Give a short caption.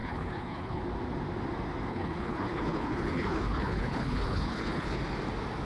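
Steady city road traffic noise, with the low rumble of passing vehicles swelling and fading several times.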